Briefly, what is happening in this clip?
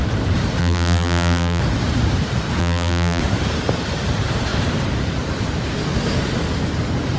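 Double-stack intermodal well cars rolling past, a steady rumble of steel wheels on rail.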